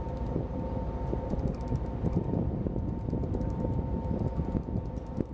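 Steady drone of a large fishing boat's machinery, a low rumble with a constant whine held throughout.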